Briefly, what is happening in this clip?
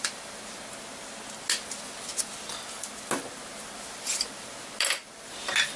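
Scattered small clicks, taps and rustles of gloved hands handling a tablet circuit board and small tools on a silicone repair mat.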